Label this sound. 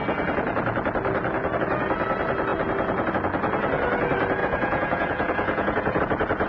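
machine gun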